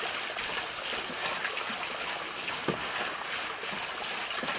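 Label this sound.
running water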